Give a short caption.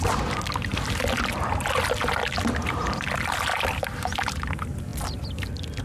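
Wet sand-cement ('sanment') blocks crushed and crumbled by hand into a tub of water: irregular crunches and crackles, with wet grit pouring and splashing back into the water.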